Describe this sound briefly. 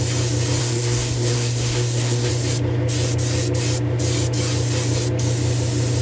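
Airbrush spraying paint onto a small diecast car body: a steady hiss that breaks off briefly a few times as the trigger is let up. A steady low hum runs underneath.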